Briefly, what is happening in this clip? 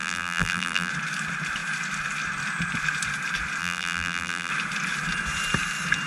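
Steady underwater hiss picked up through a dive camera's housing.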